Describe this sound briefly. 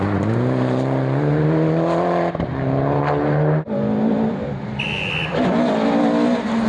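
Rally cars taking a bend one after another, engines revving hard with the note climbing and dropping at each gear change and lift, and tyres skidding on loose gravel.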